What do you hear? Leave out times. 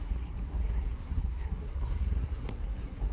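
Steady low rumble of a large container ship passing close by, with wind buffeting the microphone and a faint machinery hum.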